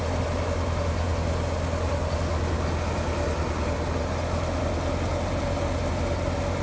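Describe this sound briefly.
Tractor-driven wheat thresher running steadily while threshing.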